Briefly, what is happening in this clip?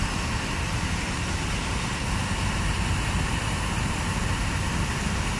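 Steady rush of rain and falling water from a small waterfall into a pond, an even hiss with no pauses.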